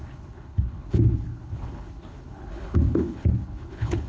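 Hands handling a pair of sneakers and setting them down on a table: a few dull knocks and taps, two about a second in and a cluster around three seconds in.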